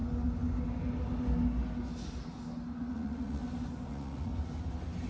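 CSX freight train passing close by: the diesel locomotive's steady engine drone over a low rumble, fading about halfway through as the hopper cars roll past. Two brief hisses, about one and a half seconds in and near the end.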